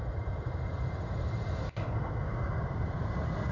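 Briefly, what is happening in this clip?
Twin turbofan engines of a Boeing 737 airliner at takeoff power on its takeoff roll.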